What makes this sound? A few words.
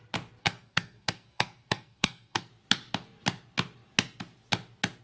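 dough patting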